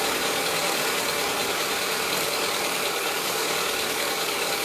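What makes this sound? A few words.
car engine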